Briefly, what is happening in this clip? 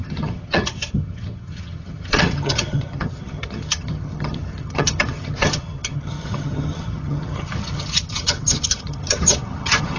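Metal tools and parts clicking and clanking irregularly while the rear wheel hub nut of a GMC Sierra 3500 dually is worked down onto new wheel bearings.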